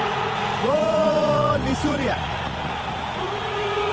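Stadium sound at a goal: a dense crowd din with a steady droning tone. A long held shout rises and holds for about a second, starting about a second in, and a shorter one comes near the end.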